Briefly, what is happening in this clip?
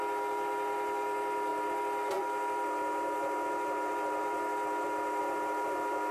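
Jet JMD-18 mill-drill spindle running at its full 3000 RPM while a small 7/64-inch end mill cuts a keyway in a steel spacer: a steady machine whine with a few faint ticks.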